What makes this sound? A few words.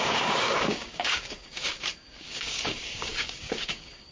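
soil handling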